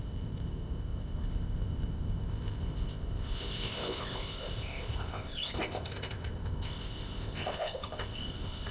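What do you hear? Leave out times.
Interior sound of a LiAZ 6213.22 diesel city bus: engine running.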